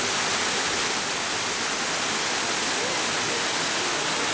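Waterfall pouring down a rock wall in several streams: a steady, loud rush of falling water.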